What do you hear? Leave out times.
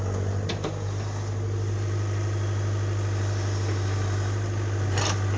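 Steady diesel engine drone of a small tracked excavator at work digging and loading soil, with a few sharp knocks scattered through.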